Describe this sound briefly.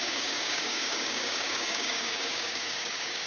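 Hornby TT:120 model train running past on the layout track: a steady rolling noise of wheels on rail and the locomotive's motor.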